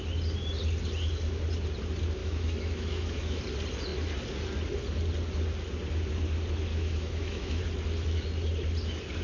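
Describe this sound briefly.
A boat's MerCruiser 7.4-litre V8 inboard engine idling with a steady low rumble, moving the boat slowly forward.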